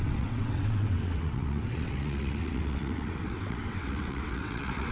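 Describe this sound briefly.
Street traffic: cars driving past on the road alongside, their tyre and engine noise swelling and fading several times over a steady traffic hum.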